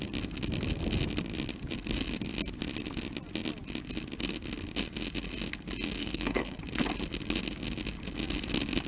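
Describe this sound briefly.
Steady rumble of mountain bike tyres rolling on a gravel road, mixed with wind buffeting the microphone.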